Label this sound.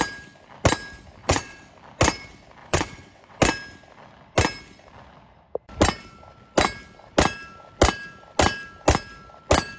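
pistol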